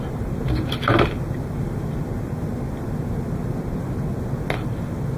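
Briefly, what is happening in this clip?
Short clacks of a hand wire-stripping tool being used and handled on a workbench while thin wires are worked.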